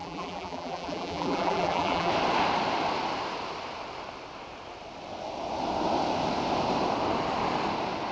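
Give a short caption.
Heavy surf after a storm: waves breaking and washing up a sandy beach.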